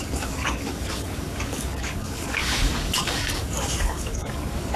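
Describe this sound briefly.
A person chewing smoked chicken close to the microphone: wet mouth clicks and smacks scattered through.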